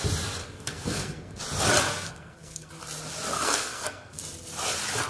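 Primer being spread onto a concrete screed floor in slow rubbing strokes, about one every second and a half; the primer is there to soak into the screed and bind its dust so that later layers will stick.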